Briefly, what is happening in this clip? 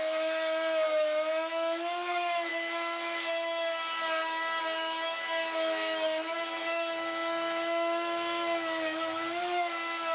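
Makita 0910 hand router starting up and rising to a steady high whine.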